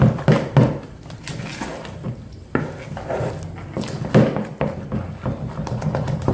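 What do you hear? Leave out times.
Spoon beating a thick, sticky cassava-starch dough in a plastic bowl: irregular wet slaps of the dough and knocks of the spoon against the bowl.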